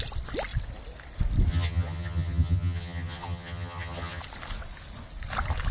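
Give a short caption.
Muddy shallow water sloshing and splashing in irregular bursts as hands search through it.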